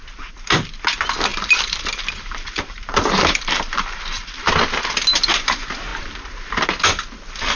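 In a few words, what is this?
ice axe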